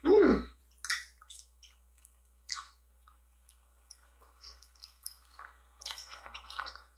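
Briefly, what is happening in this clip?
Close-miked chewing of ramen noodles, with faint wet mouth clicks and crackles.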